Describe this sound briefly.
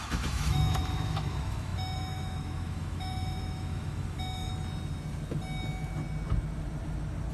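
Van door opening with clicks and thumps while a steady warning chime sounds.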